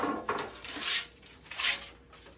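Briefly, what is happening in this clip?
Tape and its paper backing being peeled and torn off a metal sliding-door track in several short rips.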